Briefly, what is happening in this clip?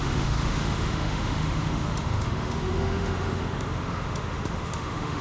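Street traffic.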